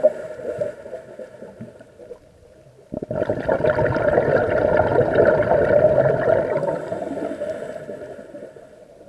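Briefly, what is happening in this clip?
Scuba regulator exhaust of the diver carrying the camera.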